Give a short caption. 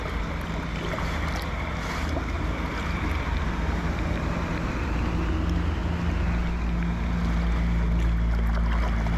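Muddy rainwater rushing and gurgling into a small drain opening under a concrete curb, with rain pattering on the flowing water and wind buffeting the microphone.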